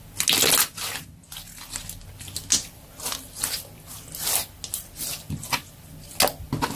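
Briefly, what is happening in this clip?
Clear slime with melted lipstick mixed in, being kneaded, squeezed and stretched by hand. It gives irregular wet crackles and pops.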